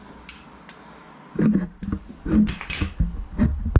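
Metal tools and parts being handled: after a quiet stretch with one small click, a series of short metallic clinks and knocks starts about one and a half seconds in, ending in one sharp hit.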